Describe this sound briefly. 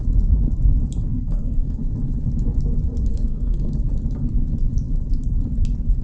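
Wood campfire burning, with scattered sharp crackles and pops over a steady low rumble.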